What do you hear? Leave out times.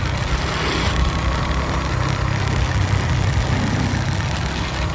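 Suzuki GS150 motorcycle's single-cylinder four-stroke engine running steadily on the move, under an even hiss of wind and road noise.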